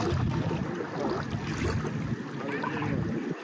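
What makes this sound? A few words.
waves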